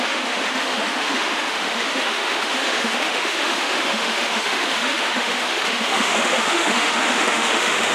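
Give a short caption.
Shallow hot spring creek water running and lapping close by.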